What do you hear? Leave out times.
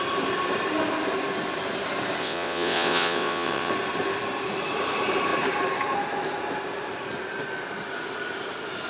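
Adelaide Metro 4000-class electric multiple-unit trains running close past.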